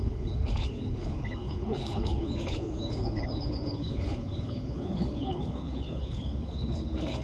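Background murmur of people's voices, with small songbirds chirping over it and a short fast trill about three and a half seconds in.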